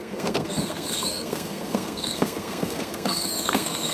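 A handful of short, high-pitched chirps at irregular intervals, the longest near the end, over faint clicks and knocks.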